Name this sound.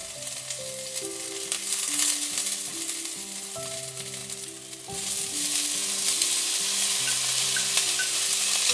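frying food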